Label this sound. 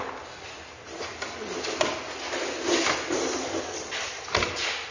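handling noise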